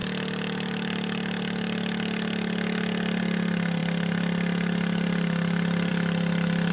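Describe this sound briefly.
Garden tractor engine running steadily under load as it pulls a weight-transfer sled down the track, growing louder as it comes closer.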